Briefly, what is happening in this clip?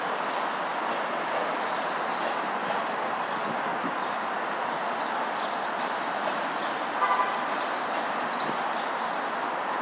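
Steady rolling rumble of a slow Union Pacific manifest freight train.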